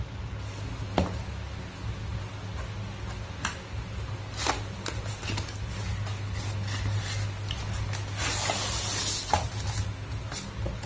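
A cardboard box being handled and opened by hand: scattered taps and rubbing, then a longer scrape about eight and a half seconds in as the lid slides off. A steady low hum runs underneath.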